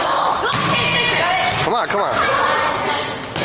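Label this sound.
volleyball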